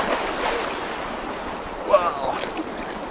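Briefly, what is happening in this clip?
Water rushing steadily, like a forest stream.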